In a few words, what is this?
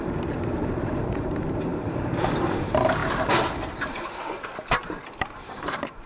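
car crash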